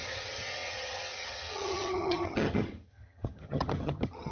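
Electric dog grooming clippers running with a steady buzz while they shave the dog's coat. About two and a half seconds in comes a low thump, and the clippers stop. Scattered short knocks and rustles follow.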